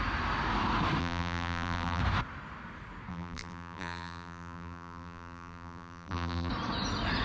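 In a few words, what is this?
outdoor ambience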